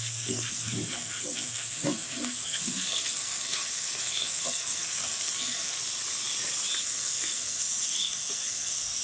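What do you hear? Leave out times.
Soy-glazed chicken sizzling steadily in a nonstick frying pan.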